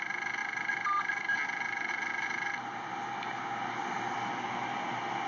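Steady hum of a vehicle idling, heard from inside, with a buzzy tone over it. The hum flutters for the first few seconds, then smooths out about three seconds in.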